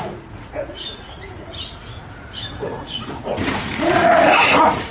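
Dogs barking and growling as they lunge at a backyard fence toward a neighbour's dog. The outburst starts about two-thirds in, gets loud and then eases off, after a few faint chirps.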